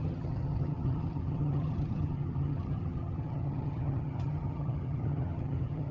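Steady low hum and rumble of the Kintetsu Ise-Shima Liner limited express train standing in the station before departure.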